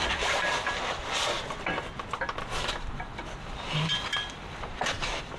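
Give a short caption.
A steel pry bar scraping and clinking against the trailer's swing-arm mount as the mounting bolt is worked loose.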